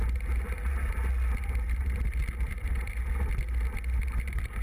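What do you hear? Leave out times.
Wind buffeting and rattling on a handlebar-mounted camera as a mountain bike descends fast over a dirt trail.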